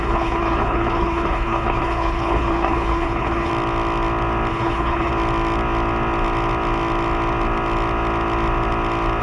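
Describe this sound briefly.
Tow boat's engine running at a steady towing speed, a constant unchanging drone over the rush of water.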